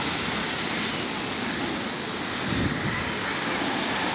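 Steady outdoor rushing noise with no clear beat or pitch.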